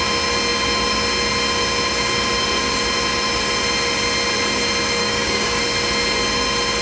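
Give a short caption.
Glowforge CO2 laser cutter running while it scores a wooden piece: a steady mechanical whir with several steady tones that holds unchanged.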